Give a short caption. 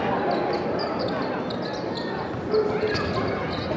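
A basketball dribbled again and again on a hardwood gym floor during live play, with steady crowd chatter echoing around the gymnasium.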